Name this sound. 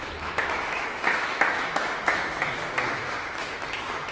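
applause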